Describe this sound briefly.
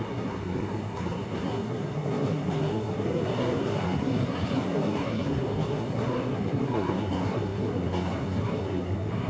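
Passenger train running past.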